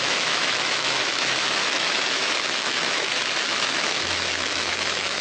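Heavy rain pouring down steadily, pattering on the pop-up canopy overhead and the wet truck bed cover. A low steady hum joins about four seconds in.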